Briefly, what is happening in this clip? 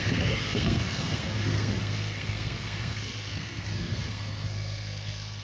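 Tractor engine idling with a steady low hum.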